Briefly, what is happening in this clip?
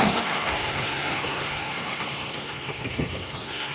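Hot water sizzling and hissing as it hits ghee-roasted wheat flour and sugar in a hot metal pan, while a wooden spatula stirs the mix with light scrapes.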